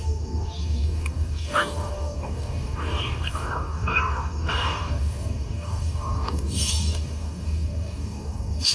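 Steady high drone of insects over a low hum, with a few short soft sounds in the first half and a single sharp click about eight and a half seconds in.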